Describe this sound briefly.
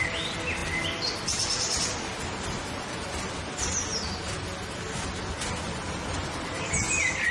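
Small songbirds chirping.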